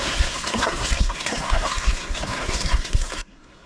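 Water splashing and sloshing around a leaking canoe that has filled with water, with irregular knocks. It cuts off suddenly about three and a half seconds in.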